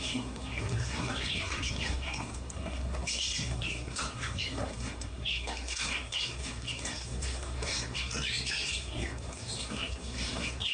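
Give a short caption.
A flock of budgerigars feeding, a continuous busy chatter of short chirps mixed with clicks of pecking at food, with a few louder sharp chirps scattered through.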